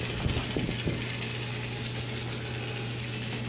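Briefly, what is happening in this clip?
Small battery-powered motor of a toy Thomas the Tank Engine train running along plastic track, a steady low hum.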